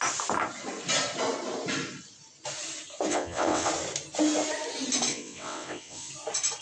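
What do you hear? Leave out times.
Irregular knocks, scrapes and clatter of a plastic food-chopper bowl, a plate and a spoon being handled as minced chicken mixture is scooped out of the chopper.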